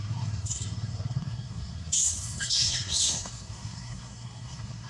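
Macaque screeching: three harsh, high-pitched screams in quick succession about two seconds in, over a steady low hum.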